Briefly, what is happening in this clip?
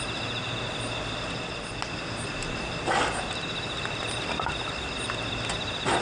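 Crickets and other night insects chirping steadily, with a wood campfire in a metal brazier giving a few sharp pops.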